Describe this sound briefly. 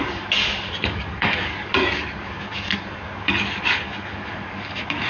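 A spatula clicking and scraping against a nonstick frying pan as pancakes are turned, about ten sharp irregular knocks.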